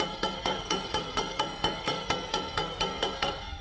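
Hammer striking the steel rear lump of a side-by-side shotgun's barrels held in a vise, a fast even tapping of about four blows a second with a metallic ring, stopping shortly before the end. The blows are flattening the metal just knocked up on the bite, to tighten the action.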